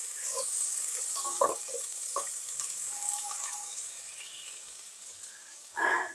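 Sliced onions sizzling in hot oil in a large nonstick pot, with a wooden spatula knocking and scraping as they are stirred. The sizzle grows quieter in the second half, and a short clatter comes near the end.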